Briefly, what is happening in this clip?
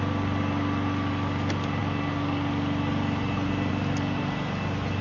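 Steady road traffic noise, a continuous low rumble.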